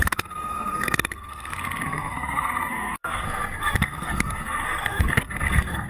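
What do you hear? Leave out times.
Traxxas Slash RC truck's electric motor whining, its pitch rising and falling as the truck speeds up and slows, with tyres hissing through puddles, heard from a camera mounted on the truck.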